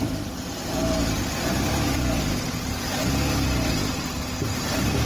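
Old-model Maruti Suzuki Wagon R petrol engine running and revved up and let fall back three times. This is a rev test after the loose evaporative canister purge hose was refitted, the cause of a noise on acceleration, and no extra noise stands out.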